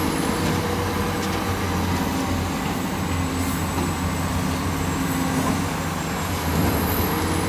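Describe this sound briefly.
Hitachi hydraulic excavator's diesel engine running steadily under load.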